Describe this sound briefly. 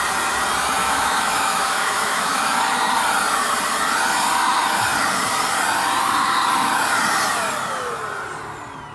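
Handheld electric paint spray gun's blower motor running steadily with a constant whine and the hiss of paint spraying.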